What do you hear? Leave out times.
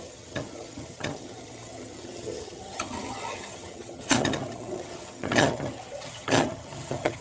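Flat metal spatula scraping and clacking against an iron tawa as a besan chilla is flipped and pressed, with faint sizzling of the frying chilla.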